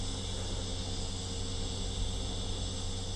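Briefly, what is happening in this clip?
TIG welding arc burning steadily while laying an open root pass in V-grooved 10 mm plate: a continuous even hiss with a low hum underneath.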